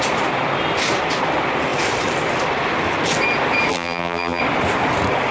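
Steady background noise, with two brief rustles of heavy embroidered fabric being handled, and a faint high beep repeating about five times near the middle.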